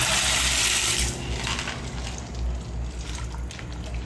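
Dry short tube pasta (padre nosso) poured from a small bowl into a pot of hot soup, a loud rush of pasta hitting the liquid for about the first second, then a few quieter light clicks.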